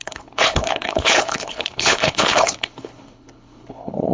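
Foil wrapper of a baseball card pack crinkling and tearing open by hand, in several quick crackling bursts over the first few seconds, then a softer rustle near the end.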